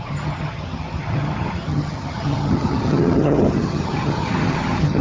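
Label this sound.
wind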